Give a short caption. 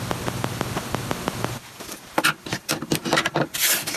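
Denim being handled and cut on a cutting mat: fabric rustling, and an acrylic ruler and rotary cutter knocking and scraping.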